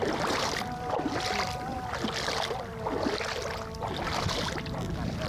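Footsteps wading through shallow seawater, splashing at a walking pace of roughly one step every two-thirds of a second, over a faint steady hum.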